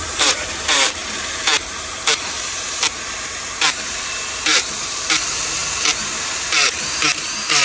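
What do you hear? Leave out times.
Metal engine parts clicking and knocking as crankshaft main bearing caps and their bolts are set into an aluminium engine block.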